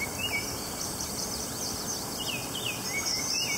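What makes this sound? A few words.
bird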